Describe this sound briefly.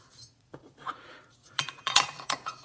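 Ironhead Sportster cylinder head and a cut-off piston being handled on a steel holding fixture and workbench.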